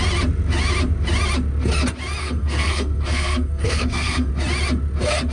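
Stels Capitan snowmobile engine being cranked by its starter on a cold start at about −30 °C, turning over slowly and evenly at about three strokes a second without catching.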